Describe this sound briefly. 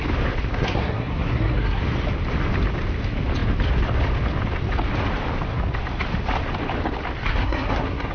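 Mountain bike riding over a rocky dirt trail: tyres crunching over loose rock, with frequent knocks and rattles from the bike, under heavy wind rumble on the microphone.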